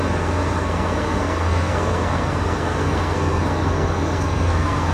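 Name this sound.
tugboat engine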